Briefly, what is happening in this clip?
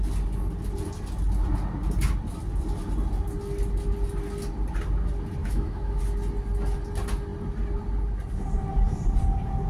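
Interior of a GWR Class 800 Intercity Express Train running at speed: a steady low rumble with frequent clicks, knocks and rattles.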